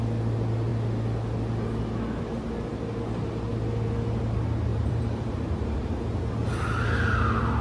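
Hanshin 1000 series electric train standing at an underground platform, its equipment giving a steady electrical hum with a few even tones. About six and a half seconds in, a louder noise with a falling pitched sound comes in.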